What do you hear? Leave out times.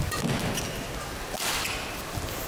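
Badminton rally on an indoor court: sharp cracks of rackets striking the shuttlecock and thuds of footfalls.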